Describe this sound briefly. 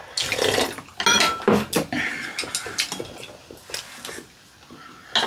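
Close-up sounds of two people eating: wet chewing and slurping, with irregular clicks of metal chopsticks against ceramic bowls and plates.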